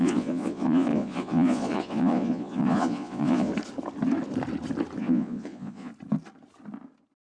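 A horse chewing a carrot: repeated crunching and munching about twice a second, growing fainter and stopping near the end.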